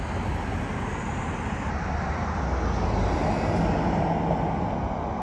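Road traffic: a car driving past, its noise building to a peak about three to four seconds in and then fading.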